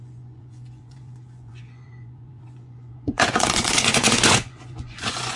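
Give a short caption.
A deck of oracle cards being riffle-shuffled by hand.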